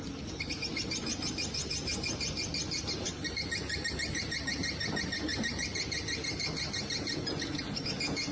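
Swiftlet twittering: rapid, evenly repeated high chirps that start about half a second in and change pattern around three and a half seconds in.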